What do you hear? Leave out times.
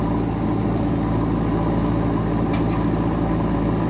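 Diesel engines of a JCB 3DX backhoe loader and a Swaraj 744 FE tractor running steadily while the loader works, with a few short knocks.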